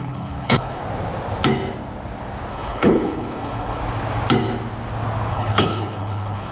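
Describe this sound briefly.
Sledgehammer blows on a seized steel linkage pin in an excavator's arm, hammering to drive the stuck pin out.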